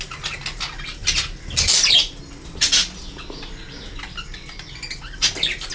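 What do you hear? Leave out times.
A flock of budgerigars chirping and squawking in short high bursts, with a few louder calls standing out now and then.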